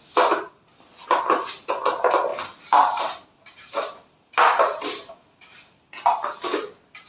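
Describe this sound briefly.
Household cleaning noises.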